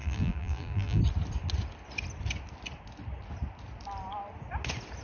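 A horse's hooves thudding softly on sand footing as it moves on the lunge circle, with a single sharp crack of the lunge whip about four and a half seconds in.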